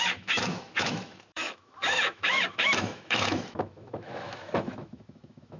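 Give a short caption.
Sliding shed doors made from reused rain shutters rumbling and rattling along their track.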